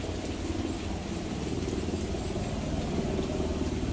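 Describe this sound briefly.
Steady rain falling, heard from under a wooden roof overhang, with faint scattered drop ticks over a low steady rumble.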